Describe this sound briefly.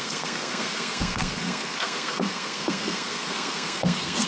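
Garlic cloves being crushed and chopped by hand: repeated sharp knocks in quick runs, with short pauses between them.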